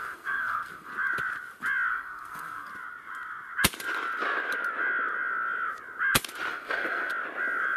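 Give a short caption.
Crows cawing without pause in a dense, overlapping chorus.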